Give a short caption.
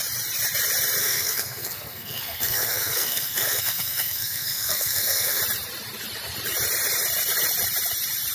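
Pressurised aerosol injector cleaner hissing as it is forced through a motorcycle fuel injector wired to a small battery.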